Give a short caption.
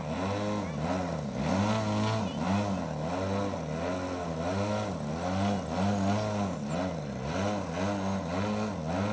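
Engine and propeller of a radio-controlled Edge 540 aerobatic model plane holding a nose-up hover. The engine speed keeps rising and falling as the throttle is worked to hold the plane in place, with a few short stretches at a steady pitch.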